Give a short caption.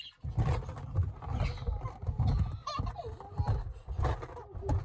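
Irregular thumping, rubbing and scraping right against the phone microphone, with muffled voices among it.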